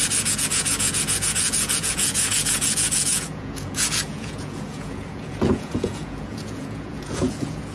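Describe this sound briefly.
Hand sanding a stripped wood-veneer cabinet door with a sanding sponge: quick back-and-forth scratching strokes.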